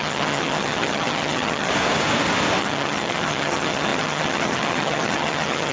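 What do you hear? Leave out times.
Steady rushing of a muddy river in flood and the waterfalls pouring into it, an even noise with no change.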